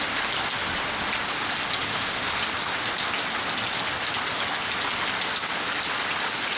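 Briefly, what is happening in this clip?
Steady, dense rainfall: an even hiss made up of countless small drop hits, with no thunder.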